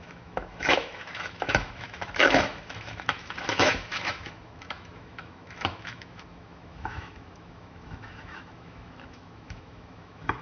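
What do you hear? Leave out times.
Kitchen food-preparation handling sounds: scattered clicks and knocks of utensils and dishes.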